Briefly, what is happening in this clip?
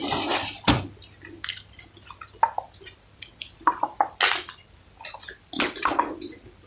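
Cats crunching dry kibble off a paved floor: scattered irregular clicks and crackles.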